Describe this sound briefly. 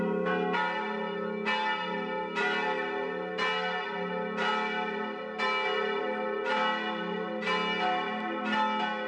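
Church tower bells pealing.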